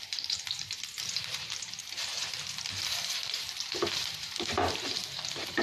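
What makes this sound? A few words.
frying onions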